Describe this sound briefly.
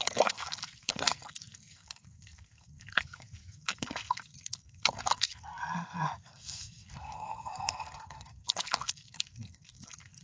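Wet splashes and drips of muddy water stirred by a hand plunging into shallow mud, coming in irregular bursts.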